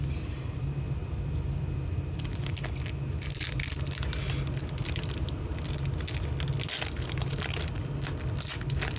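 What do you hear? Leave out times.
A foil Prizm Draft Picks football-card pack being torn open by hand.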